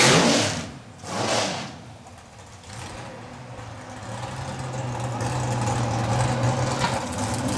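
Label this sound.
drag car engine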